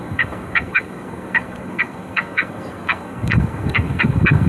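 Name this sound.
robin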